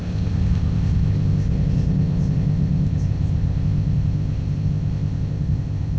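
Orange tabby kitten purring close up: a steady low rumble that swells and eases slightly.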